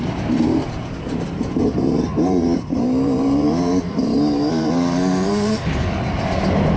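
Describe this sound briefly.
Motocross dirt bike engine heard from on the bike, revs climbing and dropping again and again as the rider accelerates, shifts and backs off around the track.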